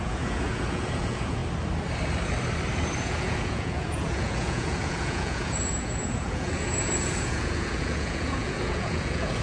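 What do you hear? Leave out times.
Steady road traffic.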